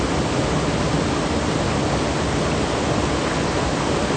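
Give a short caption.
Water of a mountain valley stream flowing in a steady, unbroken rush.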